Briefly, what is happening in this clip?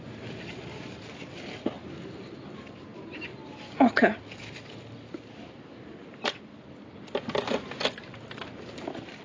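Soft rustling and scattered light clicks and taps of hands working compost and handling small plastic plant pots.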